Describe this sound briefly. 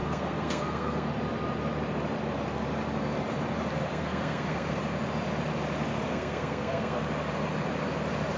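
Steady low hum of an idling bus engine with general outdoor traffic noise.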